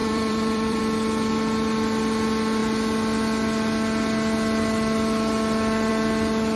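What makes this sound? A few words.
hydraulic pump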